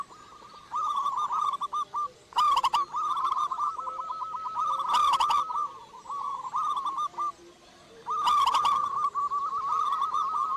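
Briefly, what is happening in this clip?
Zebra doves (perkutut) cooing: a near-continuous rapid, rattling trill.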